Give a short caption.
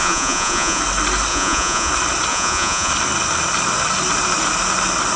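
Dental saliva ejector sucking air and saliva in the patient's mouth, a steady unbroken hiss.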